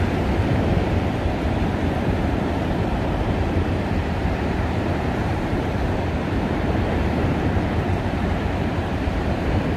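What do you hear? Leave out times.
Surf breaking along an open beach, a steady rushing wash, with wind rumbling on the microphone.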